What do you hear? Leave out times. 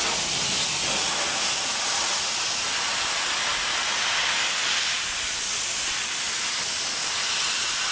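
Harbor Freight 40 lb pressurized abrasive blaster spraying glass-bead media at about 90 PSI from a hand-held nozzle: a steady, ridiculously loud hiss of air and abrasive. The media flow is turned down so the air pressure stays high, the blaster working properly.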